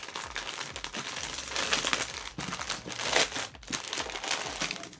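Plastic packaging of a model kit crinkling as it is handled: an irregular run of crackles, with a few louder ones about two and three seconds in.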